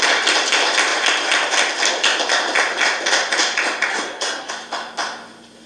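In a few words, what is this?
applause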